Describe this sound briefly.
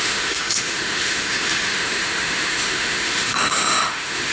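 Oil sizzling steadily in a wok as onion-ring pakoras deep-fry, with a wire spider skimmer clicking and scraping against the metal wok as the fried rings are lifted out.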